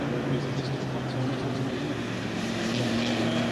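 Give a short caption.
Land Rover Defender 90's Td5 five-cylinder turbodiesel driven hard on a dirt track, its pitch rising and dropping back several times as it accelerates and lifts off.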